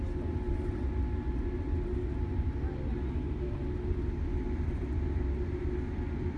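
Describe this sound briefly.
Cabin noise of a Boeing 787-8 slowing on the runway after touchdown.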